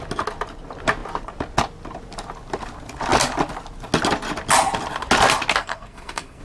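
Irregular sharp clicks and snaps of side cutters cutting wires inside a robotic vacuum cleaner, with the plastic shell clattering as it is handled. The loudest snaps come a little past the middle.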